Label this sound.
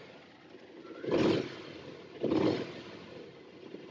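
scooter engine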